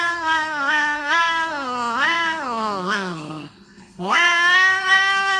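Tabby cat yowling in two long, wavering calls. The first slides down in pitch and stops about three and a half seconds in; after a brief pause a second call begins and carries on.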